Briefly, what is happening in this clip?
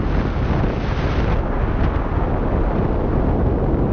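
Loud, steady rush of freefall wind buffeting the camera microphone.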